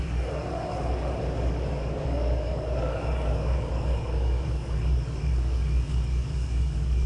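Steady low rumbling wind ambience, with a drawn-out, wavering mid-pitched moan rising about half a second in and fading away after about four seconds.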